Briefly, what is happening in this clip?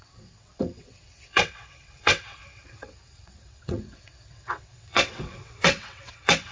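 Hand tool striking the timbers of a wooden house frame.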